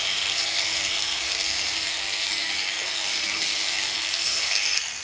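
Corded electric livestock clippers running steadily as they shave a cow's hair down close to the skin. The hum stops near the end.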